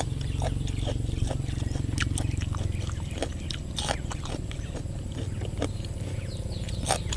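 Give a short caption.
Close-up eating sounds: a person chewing rice noodles and crunchy vegetables, with scattered sharp clicks of a metal spoon against the plate, over a steady low rumble.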